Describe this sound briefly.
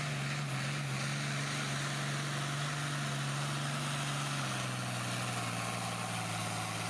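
Turbocharged International 1066 diesel tractor at full throttle, pulling a weight sled down a pulling track.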